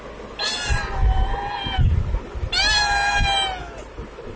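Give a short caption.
Hungry kittens meowing: three long meows, each falling in pitch.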